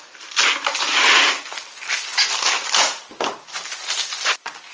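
Clear plastic food bag crinkling and crackling as a hand handles and presses it, in irregular bursts with sharp crackles.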